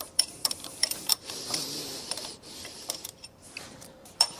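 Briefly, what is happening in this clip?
Hand tools and bolts clinking, ticking and scraping on metal as the charge pump is unbolted and lifted off a Twin Disc torque converter housing. The knocks and clicks come at irregular times, with a few brief scraping bursts.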